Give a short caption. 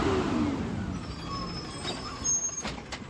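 Garbage truck on a recycling route, its diesel engine running with several loud knocks and bangs.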